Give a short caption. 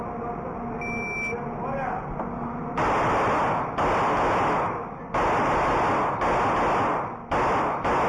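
CZ 75 Shadow pistol firing strings of shots during an IPSC stage on an indoor range; each report overloads the camera's audio and rings on in the hall's echo.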